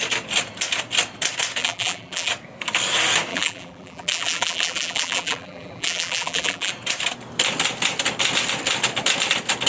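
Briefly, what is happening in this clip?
Manual typewriters being typed on, a 1946 Underwood SS and an Olivetti Studio 44: runs of rapid key strikes clacking against the platen, broken by short pauses.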